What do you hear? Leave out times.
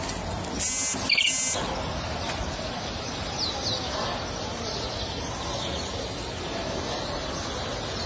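Birds calling.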